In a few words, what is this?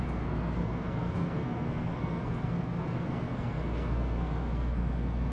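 train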